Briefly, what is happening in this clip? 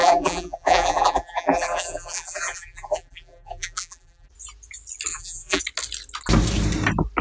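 Soft silicone zip pouches being picked up, turned over and set down by hand, heard as scattered bursts of rustling and crinkling with short silences between.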